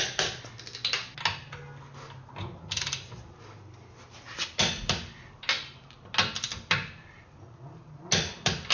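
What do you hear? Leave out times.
Half-inch click-type torque wrench clicking as each lug nut reaches its set torque of 85 ft-lb.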